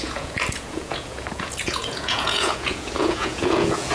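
Two people chewing by hand-fed mouthfuls, with irregular wet mouth clicks, lip smacks and an occasional crunch, picked up close by a clip-on microphone.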